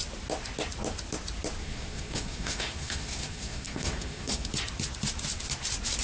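Smoked salt shaken from a plastic sifter-cap shaker onto a metal spoon: a run of faint, irregular clicks and ticks, several a second.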